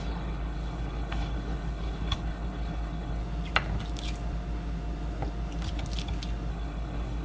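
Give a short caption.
Kitchen knife slicing a block of acorn jelly (dotorimuk) on a wooden cutting board.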